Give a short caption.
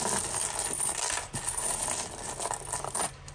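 Costume jewellery pieces clinking and jangling as they are handled and dropped: a run of small metallic clicks and jingles.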